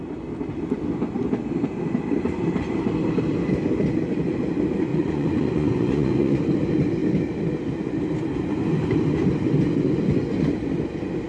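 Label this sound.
passenger train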